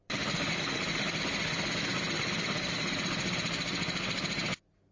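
Food processor motor running at speed, its blade mincing coarse-cut carrots; it starts suddenly just after the start and cuts off sharply near the end.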